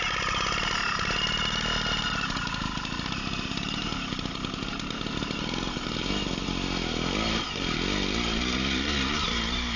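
Dirt bike engines: one idling close by with a fast, even firing beat, then the wavering rev of dirt bikes climbing a boulder sea wall takes over about five and a half seconds in.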